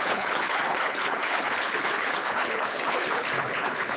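Audience applauding, with many hands clapping steadily and loudly.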